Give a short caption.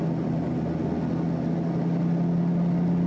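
Aircraft engine drone heard inside the passenger cabin.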